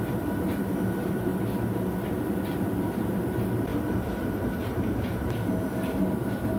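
Vertical turning lathe running as it turns a large SS450 steel separator drum, the tool cutting the spinning rim. A steady machine hum with a low rumble and several steady tones, with faint light ticking on top.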